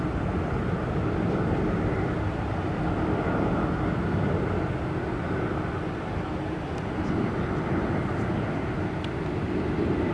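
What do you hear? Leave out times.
McDonnell Douglas MD-11 trijet's engines running on final approach and into the landing flare: steady jet engine noise with a low rumble.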